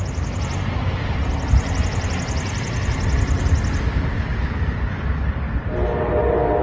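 A locomotive horn on an approaching train starts to sound about six seconds in: several steady notes at once, held as a chord. Under it runs a low rumble.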